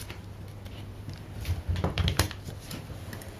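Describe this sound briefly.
Steel transmission gears and parts of a Honda CL160 transmission shaft clinking as they are handled and slid down onto the shaft: scattered light metallic clicks.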